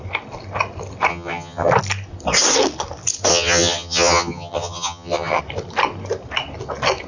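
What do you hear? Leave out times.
Close-miked eating: chewing and biting of braised pork and kimchi with rice, a steady run of small wet mouth clicks with a few louder bursts along the way.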